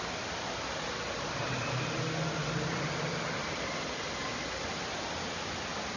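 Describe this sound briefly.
Steady rushing water noise filling an indoor water park hall, an even wash of sound with no distinct events.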